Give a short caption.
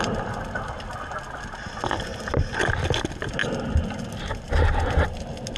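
Underwater noise picked up by a camera in its waterproof housing: a steady hiss with irregular clicks and knocks and a few short rushes of water.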